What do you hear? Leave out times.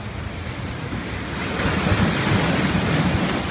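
A sea wave washing up the pebble beach.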